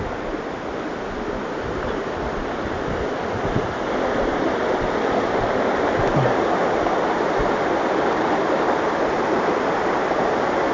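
Steady rushing of a waterfall and a stream cascading over rocks, growing fuller about three and a half seconds in.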